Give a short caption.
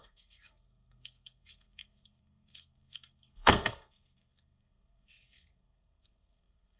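Hand work at a bench: scattered small clicks, taps and short scrapes, with a handful of louder sharp knocks spread through.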